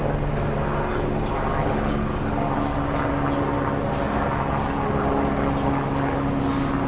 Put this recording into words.
Aircraft flying through, Rode NT4+Zoom H4n